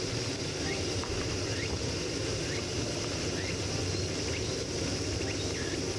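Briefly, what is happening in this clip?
Steady hiss of a lit gas camp stove burner under a pot.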